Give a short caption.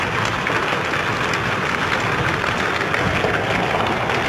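Heavy hail mixed with rain pelting concrete and pooled water: a dense, steady hiss of countless small impacts.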